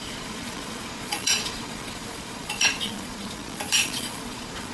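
A metal fork clinking three times against a ceramic bowl as gnocchi are stirred into pesto, each clink short and ringing.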